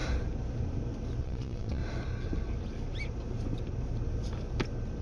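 Steady low rumble inside a Seibu 2000 series electric train car, with scattered light clicks and ticks and a short rising squeak about three seconds in.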